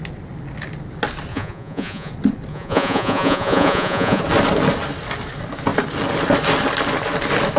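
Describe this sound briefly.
Plastic mailer bag crinkling and tearing as it is opened by hand, with rustling as small cardboard boxes are worked out of it; the crinkling comes and goes in uneven handfuls throughout.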